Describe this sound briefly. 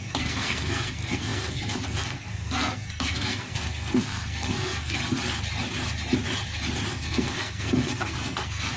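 Salted egg yolk sauce sizzling in a wok.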